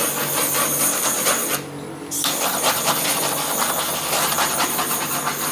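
Handheld gas torch flame hissing steadily as it singes the fine hair off a scalded piglet's skin. The hiss cuts out about one and a half seconds in, then after a sharp click about half a second later the flame hisses again.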